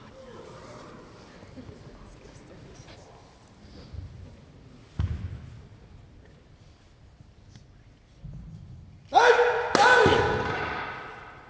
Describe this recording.
Surround audio. Zoom H2. Use Fraunhofer mp3s-player/plug-in for full surround playback: